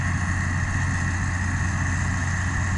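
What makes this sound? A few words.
tractor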